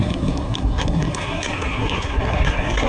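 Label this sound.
wind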